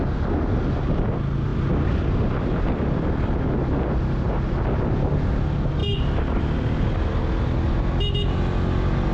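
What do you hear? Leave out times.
Motorcycle engine running steadily while riding.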